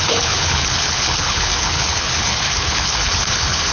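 Bitter gourd slices sizzling steadily in hot oil in an iron kadhai, with one short tick just after the start.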